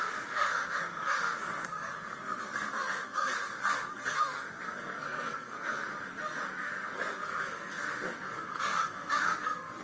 Bosque crows
Crows gather in huge numbers in the Bosque around Albuquerque
birds, crows, birdsong, forest, field-recording, nature, bird